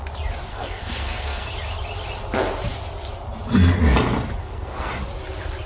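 A mare in labour giving a short, low-pitched vocal sound about three and a half seconds in as she strains to push out her foal, over a steady low background.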